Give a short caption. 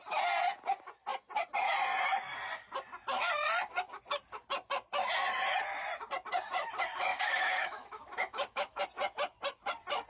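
Gamefowl chickens clucking in quick, repeated notes, with roosters crowing at intervals.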